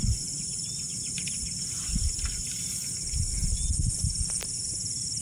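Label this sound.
insects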